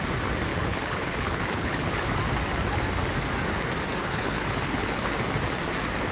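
Heavy rain pouring steadily onto wet pavement.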